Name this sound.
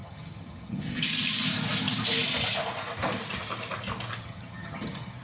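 water tap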